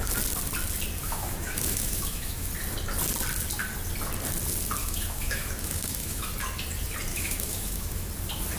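Water dripping and trickling, with many small plinking drops at irregular intervals over a soft steady hiss.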